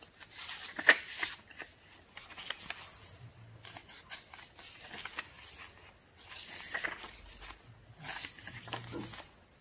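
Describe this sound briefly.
Paper pages of a handmade notebook being turned and handled: soft rustling with scattered short flicks and crinkles.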